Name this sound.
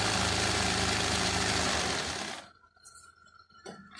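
sewing machine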